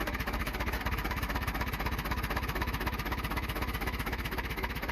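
A 1940 Allis-Chalmers UC tractor's four-cylinder engine idling steadily, with an even, rapid firing beat.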